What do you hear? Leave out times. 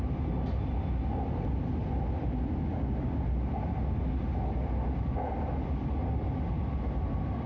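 Inside the carriage of an SRT Red Line electric commuter train running at speed: a steady low rumble of wheels on rail with a faint high whine.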